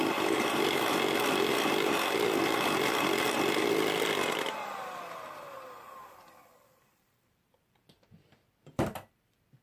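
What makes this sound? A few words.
hand mixer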